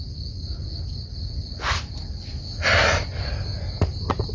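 Steady high-pitched insect chirring over a low rumble. Two short rustles come around the middle, and a couple of sharp clicks come near the end.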